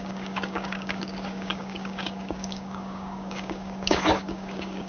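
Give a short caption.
Close-miked eating.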